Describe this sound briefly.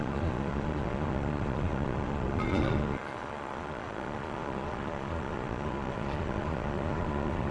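Renfe class 269 electric locomotive hauling a container freight train into the station, over a steady low hum.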